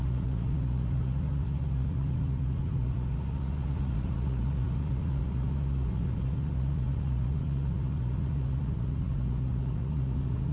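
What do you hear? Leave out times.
Helicopter heard from inside the cabin.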